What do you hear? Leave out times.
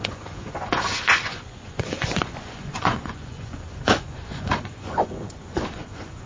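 Plastic DVD case being handled and shut: a string of sharp clicks and snaps with some rustling between them.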